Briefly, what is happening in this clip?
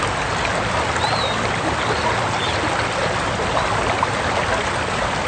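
Shallow river riffle running over rocks: a steady, even rush and babble of flowing water, with a few faint high chirps.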